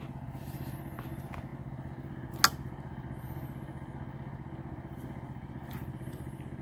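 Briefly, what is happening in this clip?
A steady low engine hum, some vehicle or motor running.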